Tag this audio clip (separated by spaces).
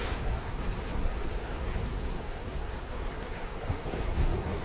Field-recording Waves